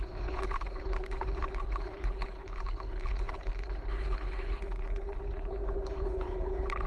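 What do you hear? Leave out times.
Bicycle riding on pavement, heard from a camera mounted on the ride: wind buffeting the microphone in a heavy low rumble, over a steady tyre and road hum with scattered small clicks and rattles.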